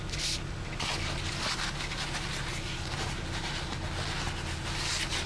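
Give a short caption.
Cloth rustling in scattered bursts, with a few light ticks, as a thin rod is threaded through the fabric tabs along the bottom of a Roman shade. A steady low hum runs underneath.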